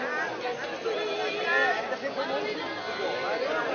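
Chatter of a large crowd of diners talking at once, many voices overlapping.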